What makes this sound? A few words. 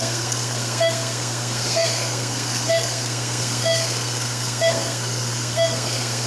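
patient monitor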